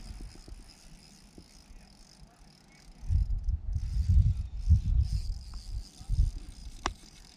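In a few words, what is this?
wind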